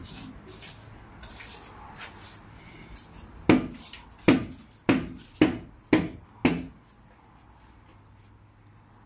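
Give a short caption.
A hammer striking a wooden shelving unit to break it apart.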